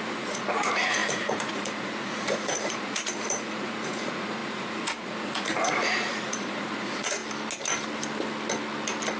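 Steel adjustable wrench clinking and knocking against a 3–4 mm steel strip held in a bench vise as it is levered to bend the strip over at a silver-soldered joint. There are irregular metallic clicks, the sharpest knocks near the end, and two short scraping creaks about half a second in and about five and a half seconds in. A steady low hum runs underneath.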